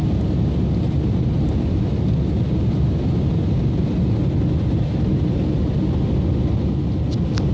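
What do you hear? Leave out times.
Steady low roar of an Airbus A320's engines and rushing air, heard from inside the passenger cabin as the airliner climbs after takeoff.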